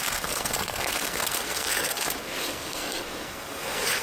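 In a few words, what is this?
dry leaves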